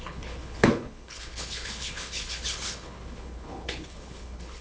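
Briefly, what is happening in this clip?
Thayer's witch hazel being splashed into the hands and rubbed and patted onto a freshly shaved face.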